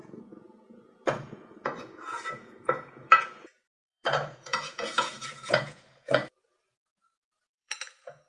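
Kitchen utensils clinking, knocking and scraping against cookware: a run of light knocks and scrapes, a short pause, a second run, then a couple of faint clicks near the end.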